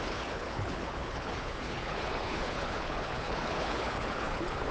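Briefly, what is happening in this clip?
Sea waves washing onto a pebble beach and rocks, with the clatter of rolling pebbles.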